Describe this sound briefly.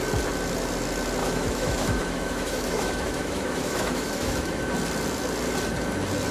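Treadmill motor and belt running under a motorised LEGO Technic Porsche 911 RSR model, its motors and plastic gears whirring steadily.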